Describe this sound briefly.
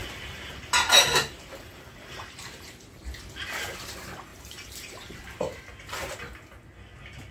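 Cutlery clinking against dishes during a meal: a few sharp clinks.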